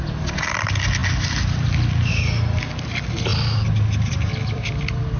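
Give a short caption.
A detached plastic toy excavator bucket scraping and scooping through dry sandy soil, in a few short scrapes with light clicks.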